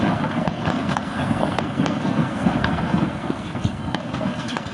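Aerial firework shells bursting: about ten sharp bangs at uneven intervals over a steady low background noise.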